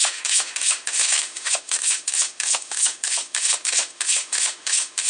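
Tarot deck being shuffled by hand, the cards striking together in quick, even strokes, about six a second.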